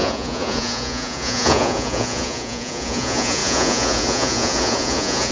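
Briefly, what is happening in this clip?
Four-tube Horse Brand Four-Seasons firework fountain burning, hissing steadily as it sprays sparks.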